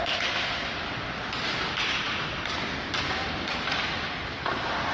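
Ice hockey play: skate blades scraping and hissing on the ice, with several sharp clacks of sticks striking the puck and the ice.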